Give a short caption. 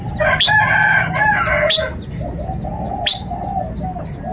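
Red-whiskered bulbul singing.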